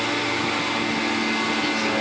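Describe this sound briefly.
Steady machinery hum with several steady tones from the yacht's overhead tender crane as it lowers its hook on a wire.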